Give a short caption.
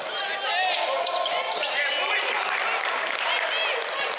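Basketball game in a large indoor hall: the ball bouncing on the hardwood court, sneakers squeaking, and players and spectators calling out.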